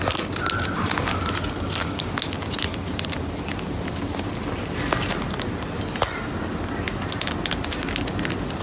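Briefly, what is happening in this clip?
Amazon parrot chewing a hard red plastic foot toy held in its foot.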